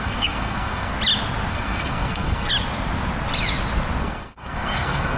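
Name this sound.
crow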